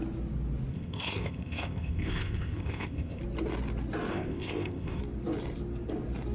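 Close-up eating sounds: a crisp tortilla chip bitten with one sharp crunch about one and a half seconds in, then chewed with a run of smaller crunches.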